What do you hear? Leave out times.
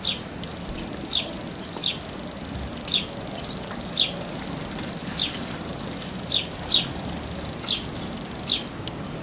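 House sparrows cheeping.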